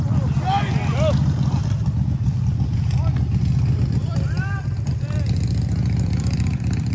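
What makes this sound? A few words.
vehicle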